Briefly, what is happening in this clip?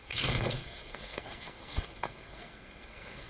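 A wristwatch with a rubber strap being handled and turned over in the hands.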